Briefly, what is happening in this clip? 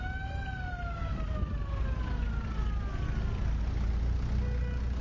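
Low steady rumble of World War II Jeep engines running at a crawl. Over it, a siren winds up sharply, peaks.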